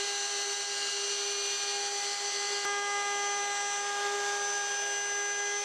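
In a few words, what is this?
router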